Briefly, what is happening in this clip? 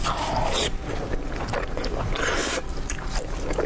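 Close-miked eating: biting into, tearing and chewing sauce-glazed braised pork with gloved hands, a dense run of sharp wet clicks.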